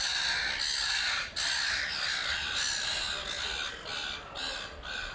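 Silver gulls squawking harshly in a squabble: loud, nearly unbroken calls for about four seconds, then a few shorter squawks about half a second apart that grow quieter.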